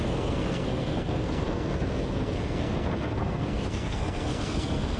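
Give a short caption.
Sodi rental go-kart engine running flat out around a track, its pitch repeatedly rising and falling as the kart accelerates and slows for corners, with a steady rush of wind and tyre noise.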